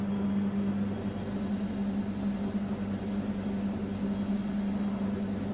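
Warco WMT800 lathe-mill combo running under load as the tool turns down the diameter of an aluminium billet, a steady geared-drive hum with a high-pitched squealing whine from the cut joining about a second in.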